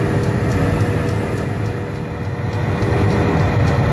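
A steady low hum with a faint hiss and a faint constant tone above it, dipping a little in the middle; no speech.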